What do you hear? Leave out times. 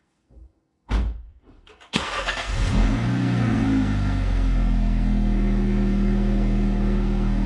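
A MINI's engine starting.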